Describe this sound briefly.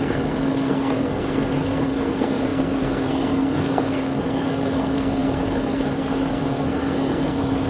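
Chopped tomatoes simmering and bubbling in a nonstick pan.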